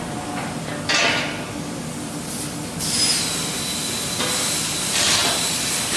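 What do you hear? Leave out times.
CNC press brake working sheet steel: a steady low machine hum, two long stretches of hissing with a thin high whistle running through them, and a couple of sharp metal clanks in between.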